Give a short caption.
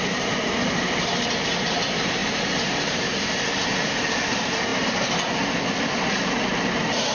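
Concrete deck finisher running: a steady mechanical din from its carriage motor and rotating finishing roller working across fresh concrete.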